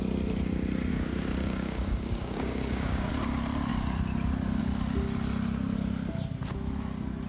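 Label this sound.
vehicle engine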